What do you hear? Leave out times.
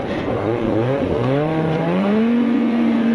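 Fan-cooled two-stroke snowmobile engine under load.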